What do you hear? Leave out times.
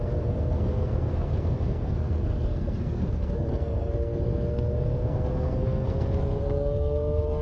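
Rusi Sigma 250 motorcycle engine running on the road.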